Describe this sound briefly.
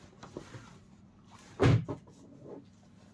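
Denim jeans being handled, the stiff fabric rustling in short bursts.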